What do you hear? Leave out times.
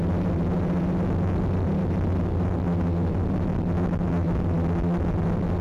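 Electric motors and propellers of a MultiWii multirotor, heard very loud from a camera riding on the craft, buzzing steadily with small shifts in pitch as the throttle changes in flight.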